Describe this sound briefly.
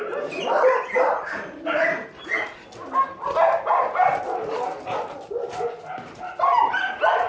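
Many shelter dogs barking over one another in a dense, continuous chorus, with only brief lulls.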